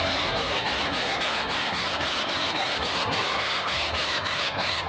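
Helicopter rotor and engine noise, loud and steady, with a low hum and an even beat about four to five times a second from the rotor blades.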